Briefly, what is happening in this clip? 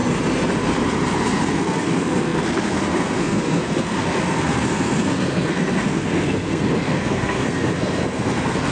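Freight train of boxcars and covered hopper cars rolling past close by at speed: a loud, steady rumble of steel wheels on the rails.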